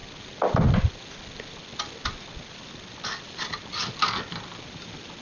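Metal handling on a bench-mounted sheet metal bender while its clamp nuts are loosened: one heavy knock about half a second in, then scattered light clicks and short rubbing sounds.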